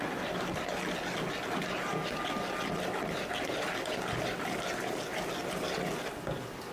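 Hand whisk beating runny cake batter in a plastic bowl: a quick, steady clatter and slosh that gets quieter about six and a half seconds in.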